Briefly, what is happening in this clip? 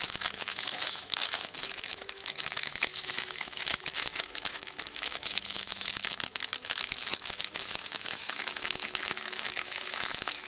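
A paper sticker sheet and its backing paper crinkling and rustling as it is handled and peeled close to the microphone, full of small crackles.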